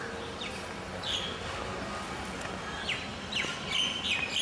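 Birds chirping: short, high, falling chirps, a few at first, then a quick run of them from about two and a half seconds in.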